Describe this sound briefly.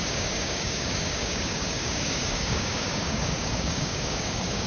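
Heavy surf breaking over coastal rocks.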